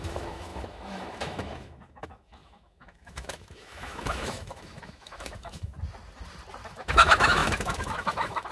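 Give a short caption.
Chickens clucking in the coop, coming in several loud bursts with quieter stretches between.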